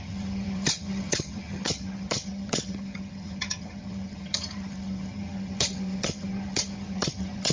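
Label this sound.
hammer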